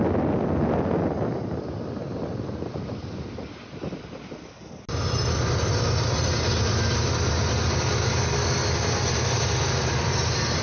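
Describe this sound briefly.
CSX diesel freight locomotives running past, with heavy engine drone and rail noise.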